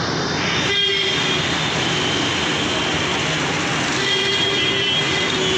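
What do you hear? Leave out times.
Street traffic with vehicle horns honking over a steady traffic noise.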